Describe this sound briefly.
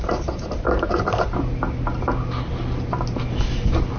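Small irregular clinks and taps of brass clock parts as the mainspring barrel is handled and seated on the carriage clock's brass plate.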